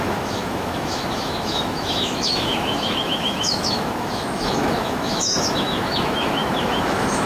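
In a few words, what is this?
birds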